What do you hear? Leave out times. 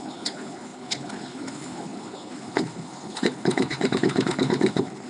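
Seeburg Model K 58-note player-piano pneumatic stack, freshly restored and being run on the bench: its pneumatics and action rods work in two bursts of fast repeated clattering strokes, with a few single clicks between.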